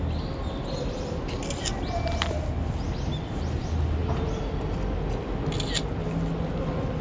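Outdoor open-air ambience with a steady low rumble of wind on the microphone, a few sharp clicks and some faint, short high chirps.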